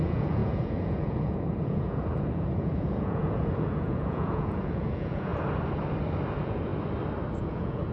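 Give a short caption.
Jet engines of an Airbus A320-family airliner giving a steady rumble as it rolls along the runway.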